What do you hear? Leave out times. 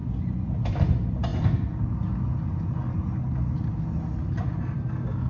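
JCB backhoe loader's diesel engine running steadily.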